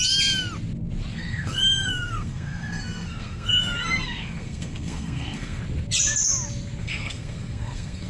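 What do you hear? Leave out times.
Young kittens mewing: a string of short, high, arched cries, several voices overlapping.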